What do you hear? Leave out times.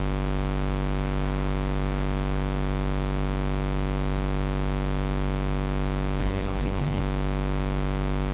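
Steady electrical hum with many evenly spaced overtones over a faint hiss, unchanging throughout.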